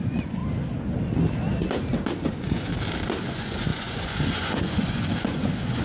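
Aerial fireworks shells bursting: about seven sharp bangs at uneven intervals, with a steady hiss underneath from about a second in.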